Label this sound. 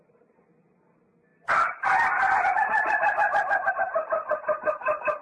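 animal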